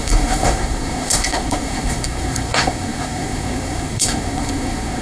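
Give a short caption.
Scattered light clicks and taps as a plastic water bottle is handled.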